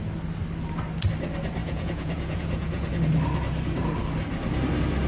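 Coloured pencil shading on paper, a soft scratchy rubbing, over a steady low hum, with one sharp click a little under one and a half seconds in.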